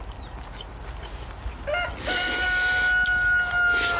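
A rooster crowing once, a single long held call that starts about halfway through and drops off at the end, with faint clicks of eating before it.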